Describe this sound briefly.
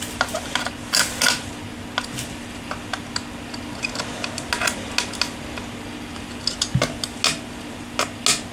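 Small sharp clicks and taps of a screwdriver and nut driver on small screws and nuts in the steel backplate of an IBM Model M keyboard, as the fasteners are tightened.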